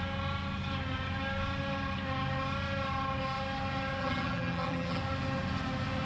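Farm tractor running steadily under way, a low engine drone with a steady high whine over it.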